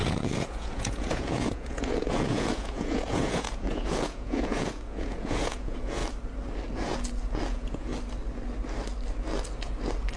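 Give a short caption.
Close-miked biting and chewing of powdery refrozen ice blocks: dense, crackly crunching, bite after bite.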